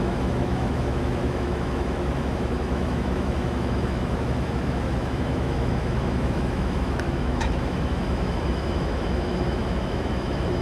Montreal: Lachine Canal: Through the St. Catherine Lock - Lachine Canal: Through the St. Catherine Lock
This is a condensed piece that comes from a 25-minute recording of a ship passing through the St. Catherine lock of the St. Lawrence Seaway. These are the highlight sounds of the ship going from high to low water, recorded on May 15, 2003. The ships of the Seaway are larger than those in the former Lachine canal, but their movement through the lock is similar.